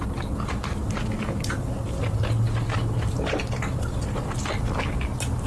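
Close-miked eating of crab meat dipped in cheese sauce: biting and chewing, with many short mouth clicks and smacks over a low steady hum.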